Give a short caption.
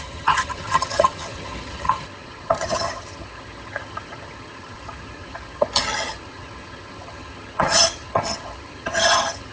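Kitchen knife chopping onion on a wooden end-grain cutting board.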